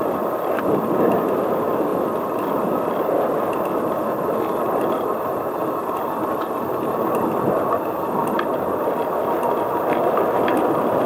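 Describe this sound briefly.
Bicycle riding along a paved street: a steady rush of tyre and wind noise, with scattered light clicks and rattles from the bike.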